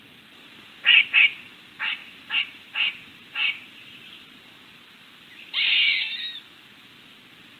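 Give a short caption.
Songbird calls over faint outdoor background: a scattering of short, sharp chips.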